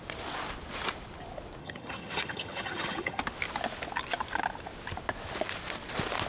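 Rustling and shuffling in dry leaf litter as a person moves and handles gear, with many scattered sharp clicks that grow busier from about halfway through.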